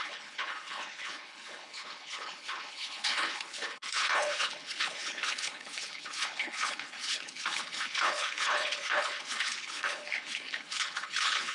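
Kitchen clatter: dishes and utensils handled, with many irregular clicks, knocks and scrapes.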